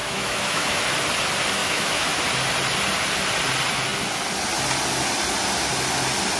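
Steady rush of falling water from a rocky forest creek's cascades and small waterfalls, growing a little louder about half a second in.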